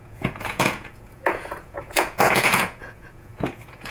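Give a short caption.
Paper envelopes crinkling and crackling under a cat's paw: a dozen or so sharp, irregular rustles.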